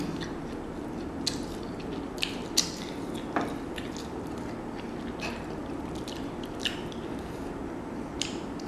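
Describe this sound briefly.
Close-up eating sounds of a person eating sauce-coated boiled shrimp with her fingers: scattered sharp wet clicks and smacks of chewing, handling and dipping the shrimp in sauce.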